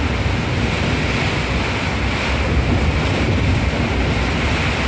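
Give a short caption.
Heavy rain and strong wind of a storm.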